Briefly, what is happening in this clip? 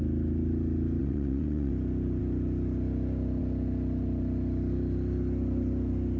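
ATV engine running steadily at a constant pace while the quad wades through flood water.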